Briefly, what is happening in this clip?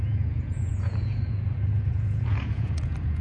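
Steady low rumble with small birds chirping now and then above it.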